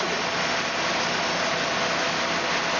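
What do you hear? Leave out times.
Steady engine noise from a heavy vehicle running at idle, with a thin constant whine over an even hiss.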